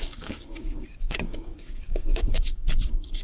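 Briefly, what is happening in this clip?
Irregular snaps, cracks and rustles of dry bamboo being handled while gathering bamboo shoots among dry bamboo litter.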